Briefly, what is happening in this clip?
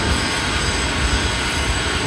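Agitator drive of a 1,000-litre reactor running under a water trial.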